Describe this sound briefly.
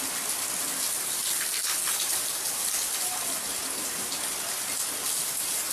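Rain falling steadily, a continuous hiss with many individual drops striking close by.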